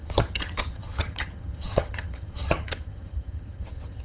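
Tarot cards being shuffled and handled, a run of irregular short card snaps and slaps over about three seconds.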